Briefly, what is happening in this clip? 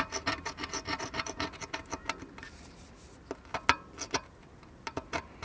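Metal pick scraping leaked capacitor electrolyte and corrosion off an ECU circuit board, making irregular runs of small scratches and clicks.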